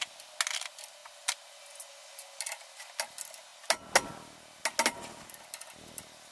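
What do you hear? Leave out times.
Hand tools and steel parts being handled: the clicks and clinks of a plastic socket-set case, steel sockets and a ratchet, with several heavier knocks of metal parts being set down or moved.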